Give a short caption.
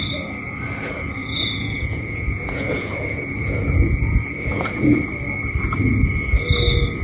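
Night insects, crickets, trilling steadily at two high pitches.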